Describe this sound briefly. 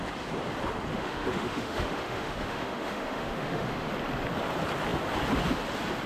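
Whitewater river rushing steadily over rapids, with wind buffeting the microphone in low thumps.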